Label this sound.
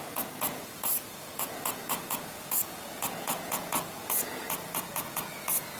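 stylus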